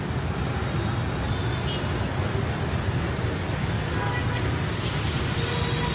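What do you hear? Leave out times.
Steady city street traffic: motorbikes and cars running past on a wet road, with voices of people nearby mixed in.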